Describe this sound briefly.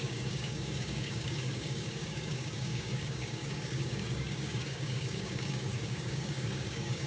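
1976 Hoover 620 top-loading washing machine filling, water spraying steadily from the inlet into the tub on a mixed hot-and-cold fill.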